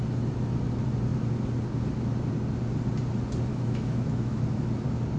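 Steady low mechanical hum of commercial kitchen equipment, with a few faint clicks about three seconds in.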